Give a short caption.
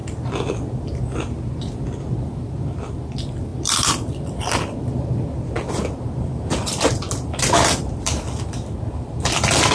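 Close-up chewing and crunching of crisp food in the mouth, in short irregular crackles.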